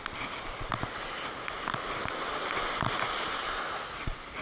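Irregular sharp knocks and taps from gear and hands being handled right next to the microphone, over a steady wash of small waves breaking on the beach.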